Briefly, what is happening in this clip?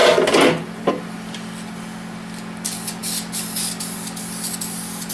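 A few loud knocks and clatter of metal parts being handled on the bench.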